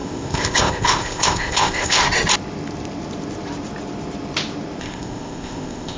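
A quick run of about six sharp clicks over two seconds, then a couple of faint ticks against low room tone: small plating sounds.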